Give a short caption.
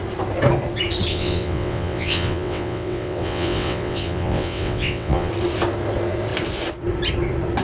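Arc welder crackling in irregular runs as steel cage-frame joints are welded. Small caged birds chirp now and then, over a steady hum.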